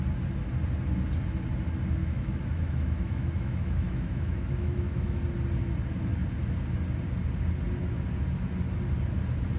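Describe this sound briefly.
Boeing 787-8 cabin noise while taxiing after landing: a steady low rumble from the idling engines and rolling wheels.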